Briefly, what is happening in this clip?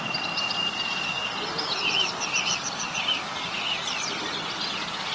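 Songbirds singing and chirping over a faint steady outdoor background noise, with short runs of quick repeated high notes coming back several times.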